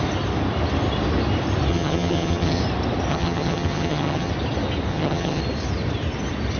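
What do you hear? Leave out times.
Union Pacific manifest freight train passing in the distance, a steady rumble of its cars rolling by.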